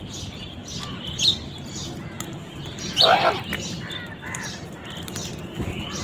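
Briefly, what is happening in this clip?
A flock of house crows calling now and then, in short caws, while they feed together, mixed with scattered high chirps from smaller birds.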